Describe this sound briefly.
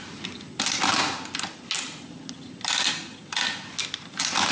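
Printing mechanism and large print lever of a Lipsia Addi 7 mechanical adding machine working through a series of sharp metal clicks and clacks. Each pull prints the number in the input register onto the paper roll and clears the input pins.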